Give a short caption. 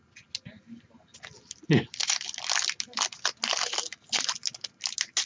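A foil trading-card pack being torn open and crinkled by hand.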